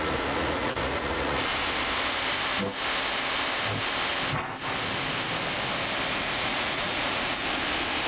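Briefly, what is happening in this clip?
A steady, fairly loud hiss of noise, like static on an audio line.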